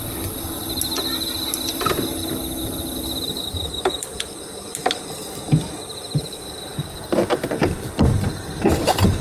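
Scattered light clicks and knocks of hands handling fittings and gear inside a small van: a lantern hung on a hook and the overhead storage panel. The knocks come thicker and louder in the last few seconds. A faint, steady cricket chirping runs behind them.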